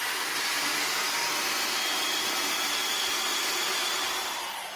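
Electric drill boring a hole into a house wall, running at steady speed with a high whine, then spinning down near the end.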